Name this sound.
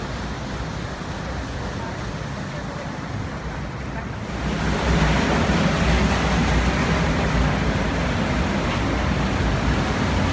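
rushing water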